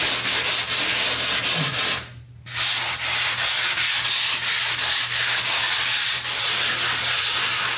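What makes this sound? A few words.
sanding block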